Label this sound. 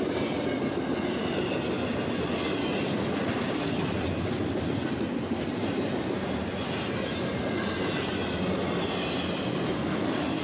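freight train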